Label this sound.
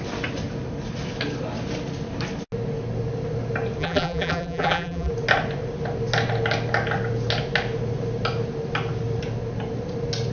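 chemical reaction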